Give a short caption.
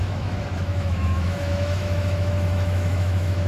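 A high-reach demolition excavator and a dust-suppression cannon running: a steady deep engine drone with a constant whine above it, dipping briefly now and then.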